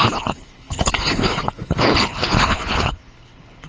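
Scraping and clattering of small plastic toys being handled and moved about, in quick irregular strokes with a brief pause about half a second in, stopping a little after two and a half seconds in.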